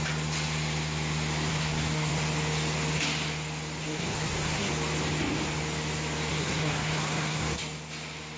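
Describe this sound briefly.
An industrial thermoforming machine running: a steady low hum under a wash of mechanical noise.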